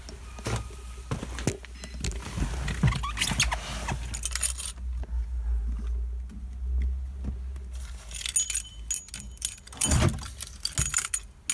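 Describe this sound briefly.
Keys jangling and scattered clicks and knocks in a car interior.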